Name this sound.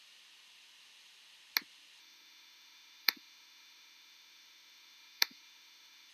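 computer click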